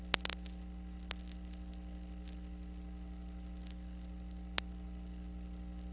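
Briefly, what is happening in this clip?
Steady electrical hum with a faint hiss, broken by scattered sharp clicks. The footage has no soundtrack, so this is noise from the recording and transfer chain rather than from the game.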